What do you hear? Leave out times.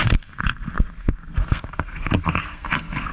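Water slapping and lapping against an inflatable raft's rubber tubes in irregular splashy strokes, over a low steady rumble.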